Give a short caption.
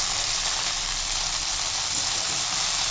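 Freshly washed ponnanganni keerai (dwarf copperleaf greens) sizzling loudly in hot sesame oil in an aluminium kadai as they are stirred with a wooden spatula.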